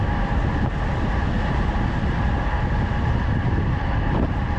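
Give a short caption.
Wind rushing over the microphone together with road-bike tyres rolling on asphalt on a fast descent at about 40 km/h, a steady loud rush.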